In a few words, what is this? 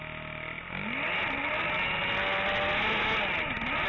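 racing car engine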